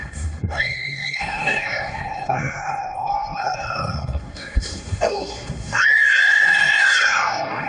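A toddler crying: a long held wail about a second in, a short falling cry, then a louder, higher wail that breaks and falls away near the end.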